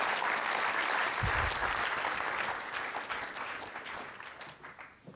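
Audience applauding, the clapping fading away towards the end, with a dull thump about a second in.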